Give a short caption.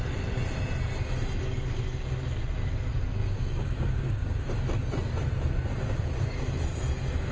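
Double-stack intermodal well cars rolling past at speed: a steady low rumble of steel wheels on rail, with the clickety-clack of wheels passing over rail joints.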